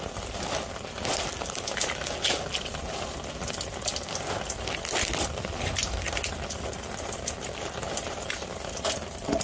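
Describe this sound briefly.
Hand work at an air-conditioner condenser's electrical side: scattered light clicks and knocks over a steady low rumble.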